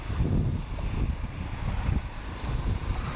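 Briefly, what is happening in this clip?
Wind rushing over the microphone of a motorcycle on the move, with road and traffic noise beneath.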